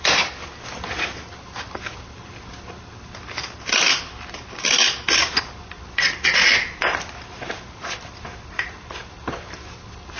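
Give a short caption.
Flintknapping with an ivory punch on a large stone Clovis point: irregular sharp clicks and knocks as the punch works the edge and flakes come off, some in quick clusters, with quiet pauses between.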